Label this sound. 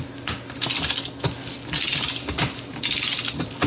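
ratchet wrench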